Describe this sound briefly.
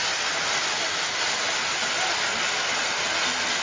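Steam venting from an old steam engine's boiler: a loud, steady, high hiss.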